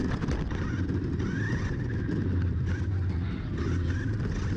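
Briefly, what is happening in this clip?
Small electric motor and gears of a cheap toy RC car, heard up close from a camera mounted on it, whining in repeated rising glides as it speeds up again and again, over a steady rumble of the wheels and chassis rolling across hard floor and carpet.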